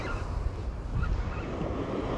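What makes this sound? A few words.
ocean surf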